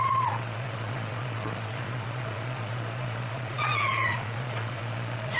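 Kitten meowing, scared to climb down from a cat tower: a short mew at the start, another about three and a half seconds in, and a third beginning right at the end.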